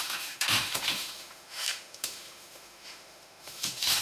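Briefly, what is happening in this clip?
A small Shiba Inu (mameshiba) jumping and scrabbling excitedly.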